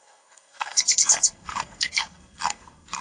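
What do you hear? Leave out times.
A white rabbit chewing leaves.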